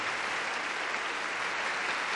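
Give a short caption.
A large concert-hall audience applauding steadily, the dense clapping of a full house welcoming the pianist onto the stage.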